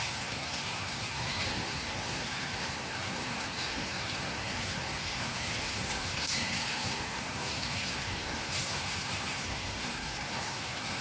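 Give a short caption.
Orange sauce sizzling steadily in a frying pan while fresh orange juice is squeezed into it.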